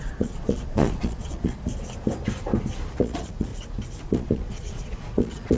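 Marker pen writing on a whiteboard: a run of short, irregular squeaky strokes, about two or three a second, as words are written.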